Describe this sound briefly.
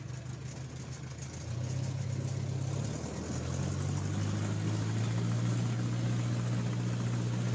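Bellanca light aircraft's piston engine and propeller heard from inside the cockpit as the plane rolls on the ground, with a steady rush of propeller wash and wind.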